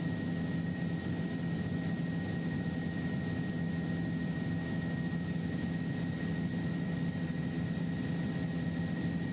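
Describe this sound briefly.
Helicopter engine and rotors heard inside the cabin in cruising flight: a steady low drone with a thin, constant whine above it.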